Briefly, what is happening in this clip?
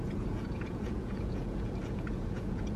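Close-up chewing and biting of crispy fried chicken wings.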